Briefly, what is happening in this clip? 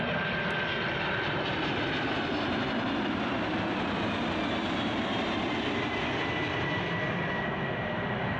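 Jet engines of a four-engined Boeing 747-400 at approach power as it passes low overhead on final approach with the gear down. A steady, loud jet rumble, with a fan whine that drops in pitch as the aircraft goes past and away.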